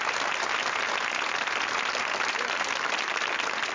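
Studio audience applauding, dense steady clapping.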